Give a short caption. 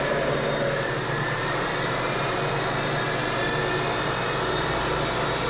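Ex-Cell-O 602 ram turret knee mill running under power, its motor and spindle drive making a steady mechanical hum.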